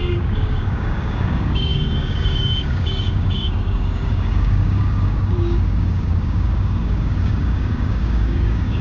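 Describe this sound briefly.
Busy city street traffic on a wet road: engines running and tyres on the wet surface.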